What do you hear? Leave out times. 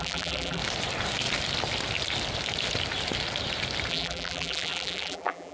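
Chicken pieces sizzling and crackling in oil in a cast-iron pan over a wood fire.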